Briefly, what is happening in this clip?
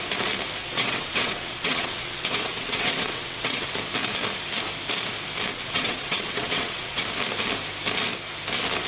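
Gaggia Classic Pro espresso machine steam wands hissing steadily, venting steam into towels.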